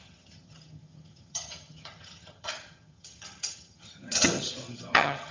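Hand tools and loose steel parts clinking and scraping against the frame of a John Deere 175 riding mower being taken apart, with scattered short clanks. The two loudest, ringing clanks come about four and a half and five and a quarter seconds in.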